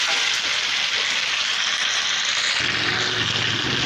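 Potato and minced-beef hash sizzling steadily as it fries in a metal pan, stirred now and then with a wooden spatula. A low hum comes in about three seconds in.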